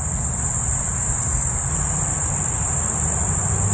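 Steady, unbroken high-pitched trilling of insects, with a faint low rumble underneath.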